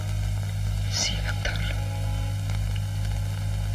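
Steady low hum and hiss of an old film soundtrack, with a faint brief sound about a second in.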